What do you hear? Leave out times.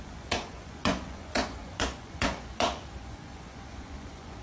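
A cat's paw and a person's open hand slapping together.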